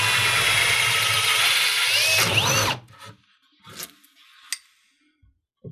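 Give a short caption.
Cordless drill boring holes through the acrylic deck of a bathtub.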